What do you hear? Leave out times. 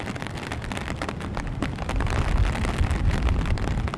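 Steady rain pattering on wet pavement and foliage, a dense patter of drops.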